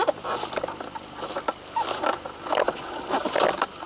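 Irregular knocks, clicks and rustles of handling noise as a hang glider is shifted about on the ground, picked up by a camera mounted on its frame.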